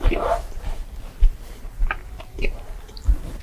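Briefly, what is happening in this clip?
Close-miked mouth sounds of a person biting and chewing a fried chicken nugget and a bacon burger: irregular short clicks and crunches of chewing throughout.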